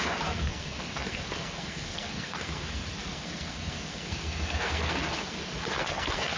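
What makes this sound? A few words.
wading water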